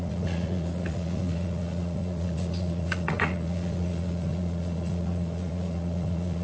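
A steady mechanical hum, as from a motor or fan, runs under a couple of light knocks on a wooden cutting board. The louder knock, about three seconds in, comes as a kitchen knife is set down beside the cucumber.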